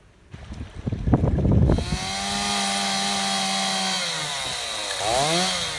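Two-stroke chainsaw cutting a flat notch into a wooden fence post as a seat for a rail. After some uneven noise it settles into a steady high-pitched run about one and a half seconds in, holds for about two seconds, then eases off, with a brief rise and fall in pitch near the end.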